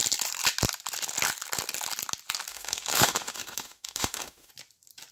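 Clear plastic wrapper of a Skybox basketball card pack crinkling as it is torn open and the cards are pulled out, with a few sharp crackles. The crinkling dies down about four seconds in.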